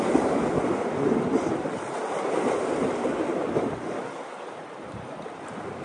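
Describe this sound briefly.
Small waves breaking and washing against the shore, with wind buffeting the microphone.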